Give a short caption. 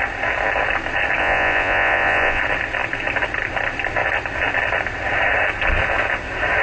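Speaker of a Yaesu HF transceiver on LSB putting out loud, steady hiss and crackle across the 80 m and 40 m bands, with the S-meter at S9 and above. This is radio interference that drowns out all signals and makes HF operation impossible.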